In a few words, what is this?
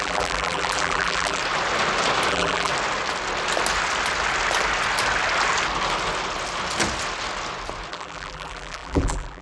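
rain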